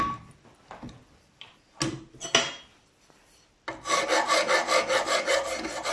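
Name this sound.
metal file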